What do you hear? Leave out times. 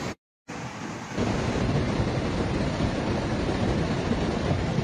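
Muddy flash-flood torrent rushing through a street, a loud steady rush of water.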